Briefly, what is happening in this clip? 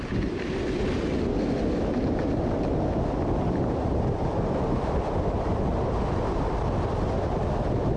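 Wind rushing over the camera microphone and skis running over packed snow on a fast downhill run: a steady, loud, rushing rumble.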